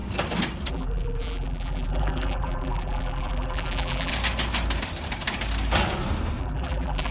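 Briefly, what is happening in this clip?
Mack LE garbage truck with an Amrep automated side loader running on natural gas.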